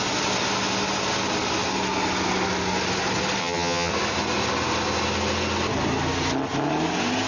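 Six-wheeled trial truck's diesel engine running hard under load as it crawls over rough ground. About six and a half seconds in there is a short knock, and then the engine revs up, its pitch rising over about a second.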